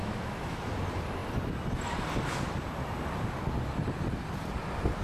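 Steady road and engine noise of a car driving, heard from inside the cabin, with a brief rise in hiss about two seconds in.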